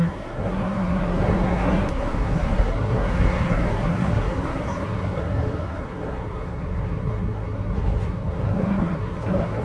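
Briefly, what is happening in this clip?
A 1977 Porsche 911 race car's air-cooled flat-six, heard from inside the cockpit at racing speed.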